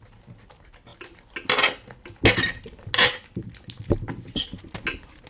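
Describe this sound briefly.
Cutlery clinking and scraping against dishes as instant noodles are eaten, in irregular strokes with a few louder knocks.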